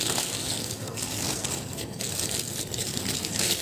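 Pink plastic wrappers on pomelos crinkling and rustling as the fruit is rummaged through and lifted from the bin, in irregular bursts of crackle.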